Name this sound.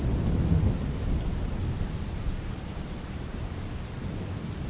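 thunderstorm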